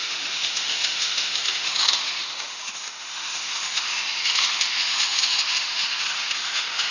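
Plarail EF510 Red Thunder toy locomotive running on plastic track, its small battery motor and plastic gearbox whirring with a fast rattling clatter as it pulls its wagons.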